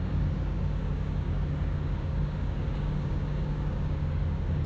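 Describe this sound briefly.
Steady low engine drone with a few faint knocks scattered through it.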